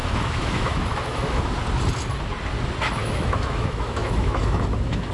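Open-sided safari truck driving over a wet, rutted dirt road: a steady low engine and road rumble, with a few scattered knocks and rattles from the truck body.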